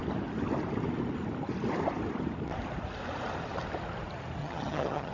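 Wind buffeting the microphone, a steady low rumble, with small lake waves lapping and splashing at the shore.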